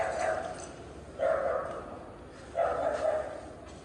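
A dog barking three times, a little over a second apart.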